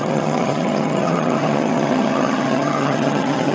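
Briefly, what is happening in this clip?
Boat motor running steadily, its pitch rising slowly.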